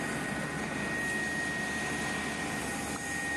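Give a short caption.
Helicopter in flight heard from inside its cabin: a steady engine and rotor drone with a thin, steady high whine.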